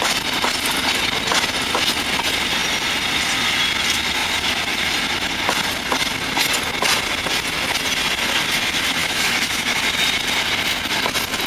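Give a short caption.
Covered freight wagons of a long freight train rolling past at low speed, wheels rumbling and clicking over rail joints, with a high wheel squeal in the background.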